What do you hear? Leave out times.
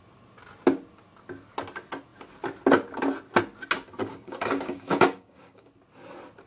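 Irregular plastic clicks, knocks and rattles as a Tchibo Cafissimo Mini capsule coffee machine and its removable water tank are handled, fitted and turned on the base, with two busier spells of clattering.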